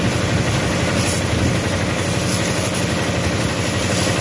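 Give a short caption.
A high-pressure water jet spraying against a muddy tractor tyre, hissing steadily over the even hum of a motor running.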